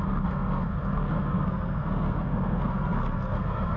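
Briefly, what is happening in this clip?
Stock hatch racing car's engine running flat out under race load, heard from inside the stripped cabin as a loud, steady din, with occasional sharp ticks.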